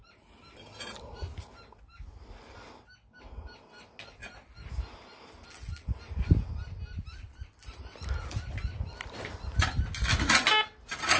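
Small steel shovel digging and scraping into rocky, gravelly soil, with stones clattering against the blade. The scraping grows louder near the end.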